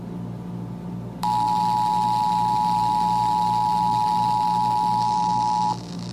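Emergency Alert System two-tone attention signal (853 and 960 Hz sounding together) heard through a Sangean portable radio's speaker: a steady tone that comes on sharply about one and a half seconds in and cuts off after about four and a half seconds, announcing an EAS alert, here the IPAWS Required Weekly Test. Before it, only a low hum and hiss from the radio.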